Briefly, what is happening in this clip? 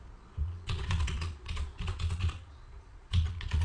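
Typing on a computer keyboard: clusters of keystrokes with short pauses between them, as a line of code is entered.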